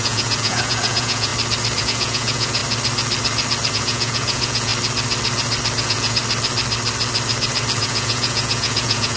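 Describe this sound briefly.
American Flyer 287 toy steam locomotive running under power: its electric motor and gearing whirring steadily with a fast, even ticking over a low hum.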